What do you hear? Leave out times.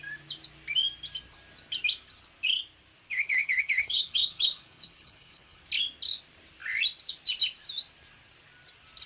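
Chestnut-capped thrush (anis kembang) singing a fast, varied, unbroken stream of high chirps and quick whistled sweeps.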